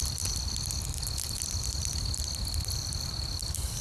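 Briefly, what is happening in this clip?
Open fire burning in a concrete ring pit, crackling with irregular sharp pops, over a steady high chirring of night insects.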